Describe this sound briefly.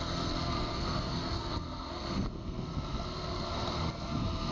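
Dirt bike engine running under way, its revs rising and falling with the throttle and gear changes, with a few short dips when the throttle is let off.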